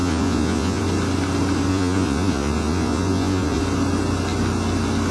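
Steady low mechanical hum of room background noise, even throughout with a few steady low tones.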